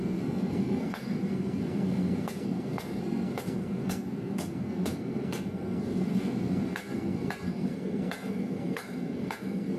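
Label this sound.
hammer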